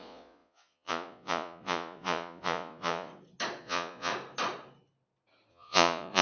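A hammer striking the steel rear shock crossmember of a 1970 Dodge Challenger, driving it into place between the frame rails for a test fit. About ten quick ringing strikes come at two or three a second, then after a pause two harder blows near the end.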